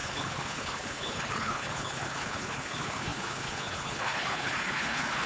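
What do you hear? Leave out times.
Small birds chirping in short calls, over a steady background hiss and low hum.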